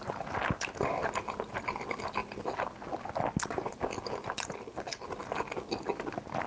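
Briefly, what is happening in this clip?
Close-miked eating of a spicy noodle stew: wet chewing and mouth clicks throughout.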